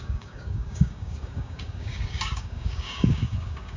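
Light metal clicks and clinks from a Weber kettle grill's metal vent and temperature-control part as it is worked into the groove on the underside of the bowl. The clicks come in small clusters: near the start, about two seconds in, and once more near the end.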